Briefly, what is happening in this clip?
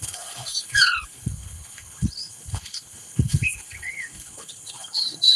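Alexandrine parakeets giving short, soft chirps and whistles that slide in pitch, scattered through.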